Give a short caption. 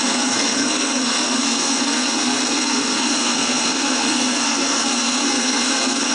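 Metal lathe spindle running while a 3 mm parting-off tool cuts into a spinning workpiece: a steady machining sound with no chatter, the spindle bearings having just been re-adjusted to cure the chatter.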